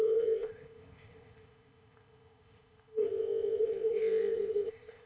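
Telephone ringback tone of an outgoing call ringing unanswered. A steady single-pitch tone is heard twice: a short burst near the start and a longer one of about a second and a half.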